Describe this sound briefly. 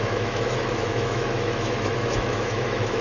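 A steady mechanical hum, with faint light scrapes and clicks from a spatula stirring sugar-coated hazelnuts in a stainless steel saucepan.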